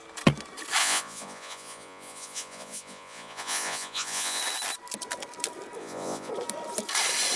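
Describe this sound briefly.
Cordless DeWalt drill driving a twist bit through the aluminium stile of a storm door, widening the handle holes. The bit grinds in short repeated bursts over a faint motor whine.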